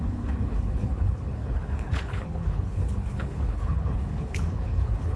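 A steady, loud low rumble with a few brief faint clicks or hisses.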